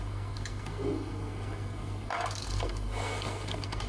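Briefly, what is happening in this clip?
Handling clicks of a laptop's plastic cooling fan being picked up and fitted onto its heatsink.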